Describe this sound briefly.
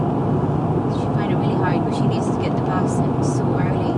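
Steady road and engine noise heard inside the cabin of a moving car.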